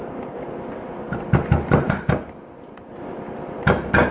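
Thick fixed-blade knife being driven into a metal can lid: sharp metal-on-metal knocks, a quick run of about five about halfway through and two louder ones near the end.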